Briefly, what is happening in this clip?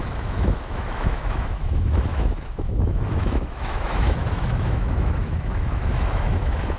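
Wind rushing over an action camera's microphone during a downhill ski run, with skis running over groomed snow.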